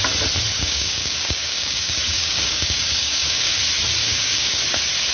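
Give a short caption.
Cubed beef and chopped onion frying in oil in a pan: a steady sizzle.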